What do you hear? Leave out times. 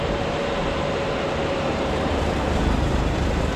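Tractor engine running under load, driving a PTO-powered Farm King snowblower that is cutting into deep snow and throwing it. A steady rumble with a whine that wavers slightly in pitch.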